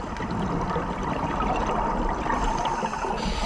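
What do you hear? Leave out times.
Scuba diver breathing through a regulator underwater.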